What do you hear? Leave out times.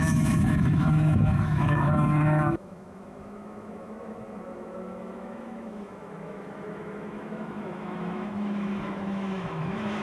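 Renault Clio hillclimb car's four-cylinder petrol engine at full throttle, loud and close.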